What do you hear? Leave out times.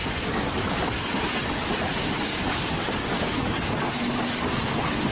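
A freight train of empty steel-carrying bogie wagons, hauled by a Class 66 diesel, rolling past at speed with a steady rumble and the clickety-clack of wheels over rail joints.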